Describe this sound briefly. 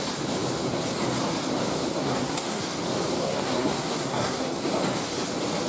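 Automatic packaging machinery running: an OPEM Compacta packaging machine and its conveyors, with a Colibri vacuum conveyor feeding it, give a steady, dense mechanical clatter of rapid small clicks with a hiss over it.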